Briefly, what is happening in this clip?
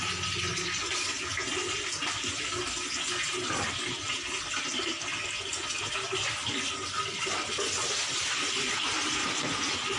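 Cubed pork cooking in a metal wok: a steady sizzle and bubble.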